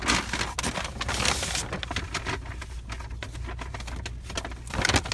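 A grocery bag rustling and crinkling as the groceries in it are handled and shifted, with small knocks of items, busiest near the end, over a steady low hum.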